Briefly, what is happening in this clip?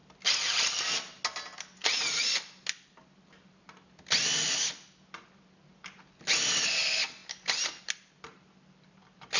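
Cordless drill boring through sheet metal.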